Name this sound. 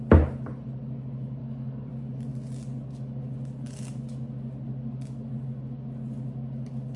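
food dehydrator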